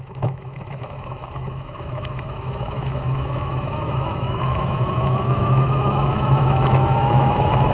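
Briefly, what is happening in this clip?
Riding noise of an electric mountain bike picked up by a handlebar-mounted camera: a steady low rumble of tyres rolling and wind, broken by sharp knocks and rattles as the bike hits bumps.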